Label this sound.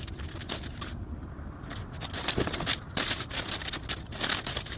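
plastic bag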